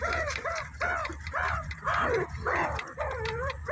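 Meerkats calling with a rapid series of short barks, about three a second, each rising then falling in pitch.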